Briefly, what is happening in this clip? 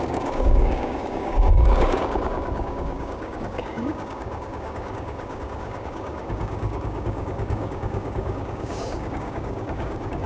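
Computerized embroidery machine stitching a centering crosshair into sticky stabilizer in the hoop: a steady, rapid run of needle strokes.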